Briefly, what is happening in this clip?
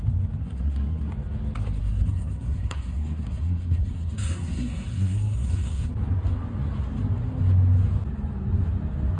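Soft brushes scrubbing soapy foam over a motorcycle helmet shell and liner, with a steady low hum underneath.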